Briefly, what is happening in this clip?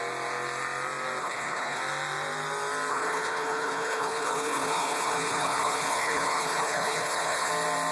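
Pickup truck engines running hard under load as they drag a pulling sled.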